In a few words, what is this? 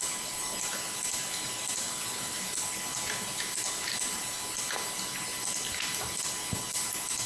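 computer mouse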